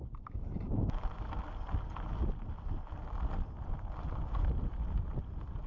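Mountain bike riding over a dirt trail and gravel: wind buffeting the camera's microphone, with tyre rumble and frequent rattling knocks from the bike over the rough ground.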